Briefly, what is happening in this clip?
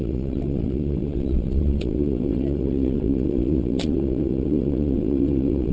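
Cabin noise of a Boeing 737-800 rolling out after landing: a steady low rumble of its CFM56 engines and wheels on the runway as the jet slows and turns off.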